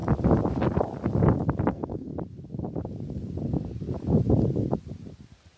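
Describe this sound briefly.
Strong wind buffeting a phone's microphone in uneven gusts.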